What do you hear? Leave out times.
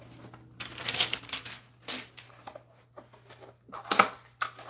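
A 2020 Panini Select Football hanger box being torn open by hand.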